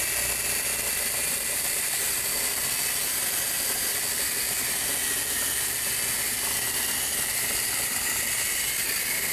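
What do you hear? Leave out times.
Toy helicopter's small electric motor and gears spinning its rotors: a steady mechanical whir with a high whine.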